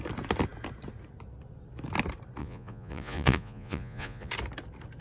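Clear plastic eyelash cases clicking and tapping against each other and the plastic storage bin as they are flipped through by hand: scattered light clicks, with a couple of louder knocks around the middle.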